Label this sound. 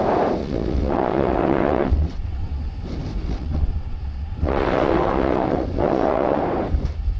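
wind noise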